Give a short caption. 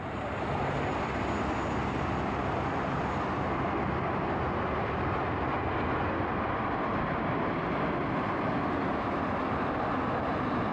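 Jet engines of an Airbus A321-200 airliner, a steady noise with no let-up as it makes a low approach, flares and touches down.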